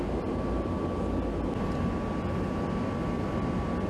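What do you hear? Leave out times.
Steady cockpit noise of a NATO E-3A AWACS aircraft, its engines and airflow heard inside the flight deck.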